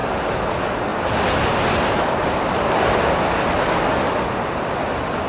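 Strong wind blowing in gusts: a steady rushing that swells from about a second in, peaks around the middle, and eases off again toward the end.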